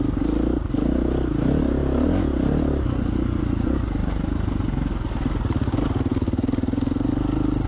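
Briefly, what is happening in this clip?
KTM 350 EXC-F dirt bike's single-cylinder four-stroke engine running under throttle on a trail ride, its revs rising and falling as the rider works through the single-track.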